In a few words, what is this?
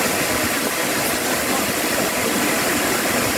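fountain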